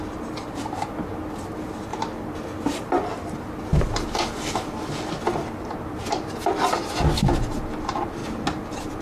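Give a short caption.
Scattered clicks, scrapes and light knocks as the front cover of an Akitio Thunder2 Quad hard-drive enclosure is handled and pressed back into place.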